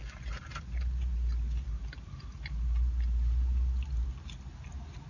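Close-up chewing and mouth sounds of a person eating French fries: scattered soft crunches and wet clicks, over a low rumble that comes and goes.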